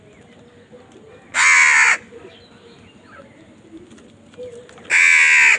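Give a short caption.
House crows cawing.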